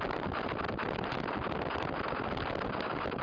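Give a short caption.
Motorcycle and car engines running in moving traffic, heard from a moving car with its window open, under loud, steady road and wind noise.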